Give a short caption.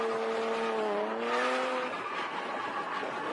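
Nissan 350Z drifting.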